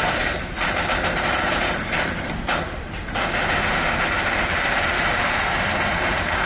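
Container freight train passing: the steady rolling noise and rattle of loaded flat wagons' wheels on the rails, dipping briefly twice, about a second and a half and two and a half seconds in.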